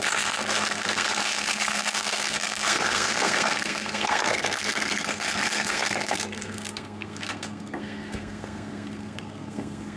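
Plastic Oreo cookie wrapper crinkling and rustling as the cookies are pulled out by hand into a plastic tub; the crinkling stops about two-thirds of the way through, leaving a few faint clicks over a steady low hum.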